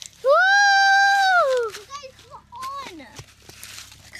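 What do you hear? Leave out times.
A child's high-pitched, squeaky wordless vocal noises: several short wavering squeals.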